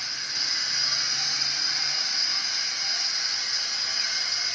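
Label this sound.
insect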